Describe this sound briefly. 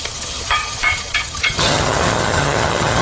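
Onions, yellow pepper and garlic sizzling in a hot stainless-steel sauté pan, with a spoon clicking and scraping against the pan several times.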